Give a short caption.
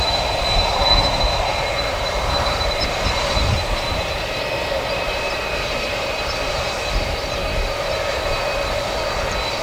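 Japan Airlines Boeing 767's twin GE CF6-80C2 turbofans running at taxi power as the jet turns on the runway to line up for takeoff.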